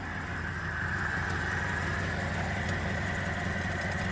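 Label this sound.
car engine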